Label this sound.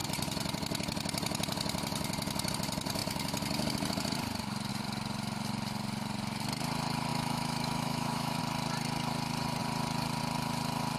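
water pump engine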